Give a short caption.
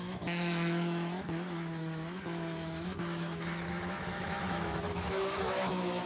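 Car engine held at high revs during a burnout, its pitch dipping and climbing back again and again while the rear tyres spin and squeal through smoky donuts.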